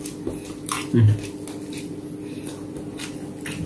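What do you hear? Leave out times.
Close-up eating sounds: chewing, with faint spoon clicks.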